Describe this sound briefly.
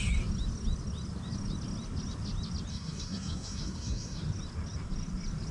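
Wind rumbling on the microphone, with a steady pulsing insect trill and birds chirping.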